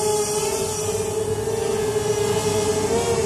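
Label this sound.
quadcopter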